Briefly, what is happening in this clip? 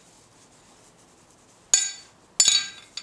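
Irregular clinks and knocks, about ten in all with short ringing, as a glass jar and the forged steel holdfast are set down and moved on the steel face of an anvil.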